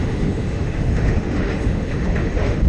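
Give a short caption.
An outrigger sailing canoe under way: water rushing and splashing along the hull, with wind rumbling on the microphone.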